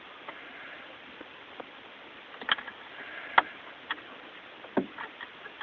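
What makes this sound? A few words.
button press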